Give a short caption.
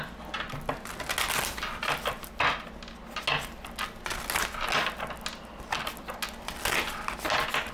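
A deck of oracle cards being shuffled by hand.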